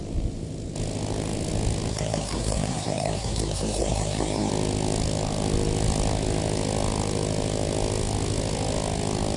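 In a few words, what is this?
airplane engine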